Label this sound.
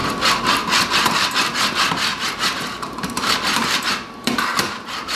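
spaetzle maker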